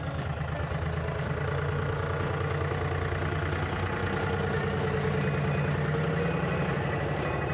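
Car engine idling steadily, its pitch rising a little around the middle and settling again.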